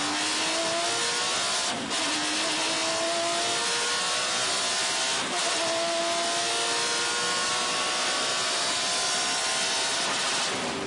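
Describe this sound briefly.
Porsche 996 GT3 Cup's flat-six racing engine pulling through the gears, its pitch climbing and dropping back at each upshift several times.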